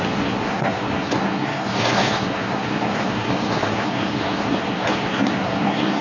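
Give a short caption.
Steady rushing hiss of river water at the bank, with a few short splashes as a pug wades in the shallows.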